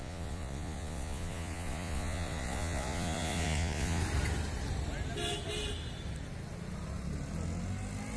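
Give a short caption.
Motor scooter passing close by.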